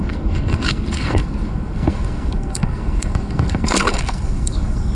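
River water rushing and sloshing under a low rumble, with a few sharp clicks or knocks, the loudest about four seconds in.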